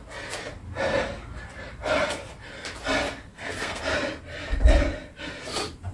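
A man breathing hard and fast from the exertion of burpees and kettlebell thrusters, about one breath a second. A dull low thump comes about four and a half seconds in.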